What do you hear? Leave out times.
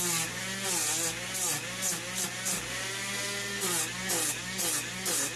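Dremel rotary tool with a sanding drum running and sanding into foam board.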